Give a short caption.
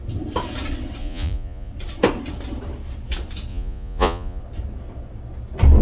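Scattered clicks and knocks of kitchen handling, such as cupboards, drawers or dishes being moved.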